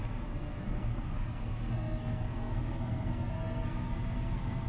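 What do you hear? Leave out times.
John Deere 6R 215 tractor's six-cylinder diesel engine running steadily while pulling a no-till seed drill. A steady whine sits over the low engine drone.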